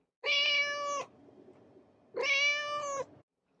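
A cat meowing twice: two long, evenly held meows about two seconds apart.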